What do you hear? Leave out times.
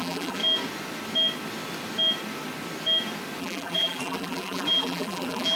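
Anaesthesia patient monitor beeping in time with the anaesthetised dog's heartbeat.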